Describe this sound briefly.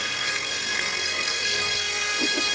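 Steady whine of a small electric motor, with a few light knocks and clicks of parts being handled.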